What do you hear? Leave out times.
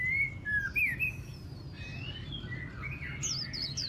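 Several songbirds singing and calling: repeated runs of rapid, high, downward-sweeping trill notes mixed with shorter whistled phrases, coming in bursts with short gaps between them.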